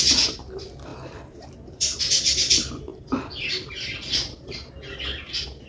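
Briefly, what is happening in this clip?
Close-miked eating sounds.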